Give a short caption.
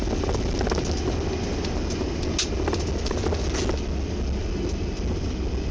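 Iveco Massif 3.0 HPT's four-cylinder turbodiesel running steadily under way on snow, heard from inside the cab as a loud, deep drone, with scattered short knocks and clicks over it.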